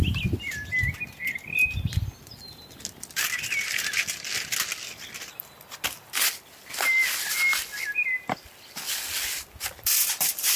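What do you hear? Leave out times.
Camp-cooking sounds.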